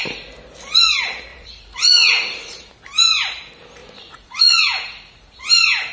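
A week-old kitten, eyes not yet open, mewing while held to a milk feeding bottle: six high, thin cries about once a second, each rising and then falling in pitch.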